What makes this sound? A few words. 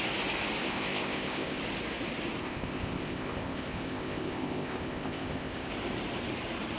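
rushing water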